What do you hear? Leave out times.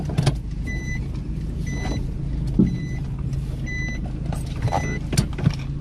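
The Nissan March's small four-cylinder engine running, heard from inside the cabin as a steady low rumble.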